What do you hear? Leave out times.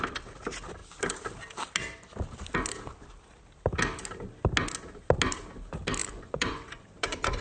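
Hand ratchet clicking in quick runs as a 6 mm hex socket backs out the brake disc's retaining screw.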